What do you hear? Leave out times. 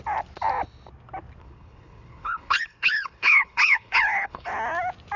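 Several young puppies whimpering and yelping in short, high cries that rise and fall in pitch. The cries come in clusters with brief pauses between them.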